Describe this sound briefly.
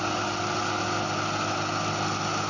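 Tractor engine and the PTO-driven New Holland 1442 Discbine disc mower-conditioner running in a steady mechanical drone.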